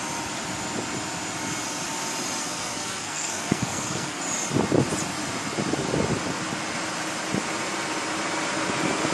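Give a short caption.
Backhoe loader's diesel engine idling steadily.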